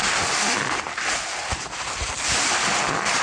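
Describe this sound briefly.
Soapy sponge squeezed and kneaded in thick suds: wet squelching with fine foam crackling, in uneven swells.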